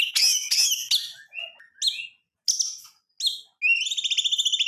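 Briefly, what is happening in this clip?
White-rumped shama singing loudly in a continuous run of phrases.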